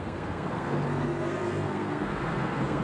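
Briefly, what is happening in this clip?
Luxury cars driving off in city traffic: engines running and pulling away, with road noise.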